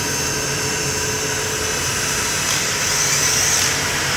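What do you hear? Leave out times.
Electric drives and hydraulic pumps of a 1:14.5 scale RC tracked loader and RC hydraulic excavator running as they push and dig soil.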